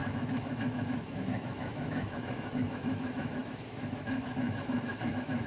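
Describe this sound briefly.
Piercing saw cutting into a brass clock wheel with quick, even back-and-forth strokes of a fine blade.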